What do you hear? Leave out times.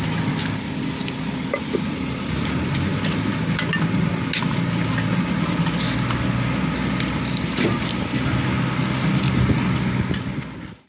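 A motor running steadily with a low hum whose pitch shifts a little now and then, with a few sharp knocks of plaster mould pieces being handled.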